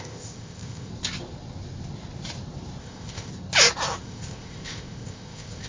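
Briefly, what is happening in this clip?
Adhesive tape being pulled off the roll and torn into strips to bind a prop's handle: a series of short, sharp ripping sounds.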